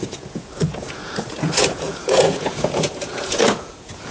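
Hands handling loose wiring and clutter under a van seat base: scattered small clicks and rustles, the sharpest about two seconds and three and a half seconds in.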